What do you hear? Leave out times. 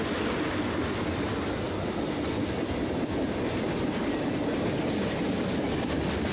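Freight cars (tank cars and covered hoppers) of a Canadian National freight train passing close at speed: a steady, loud rumble and rattle of steel wheels on the rails.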